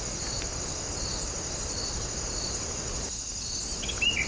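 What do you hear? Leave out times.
Small woodland birds singing, scattered chirps and short twittering phrases, over a steady high-pitched hum.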